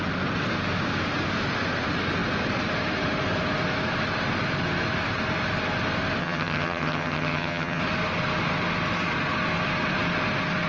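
Airliner engines running loud and steady, a dense roar with a steady whine through it that neither rises nor falls.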